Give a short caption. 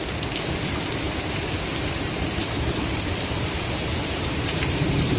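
Heavy rain pouring steadily onto a paved road.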